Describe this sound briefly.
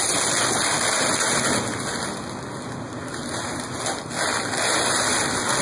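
Tissue paper crinkling and rustling as a baby grabs and crumples it with her hands. It comes in two longer spells.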